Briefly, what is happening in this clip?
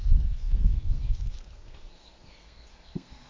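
Small birds chirping faintly.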